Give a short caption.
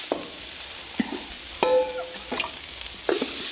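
Chopped dried pickled vegetables stir-frying in hot oil in a large iron wok: a steady sizzle, with the spatula scraping and knocking against the pan again and again.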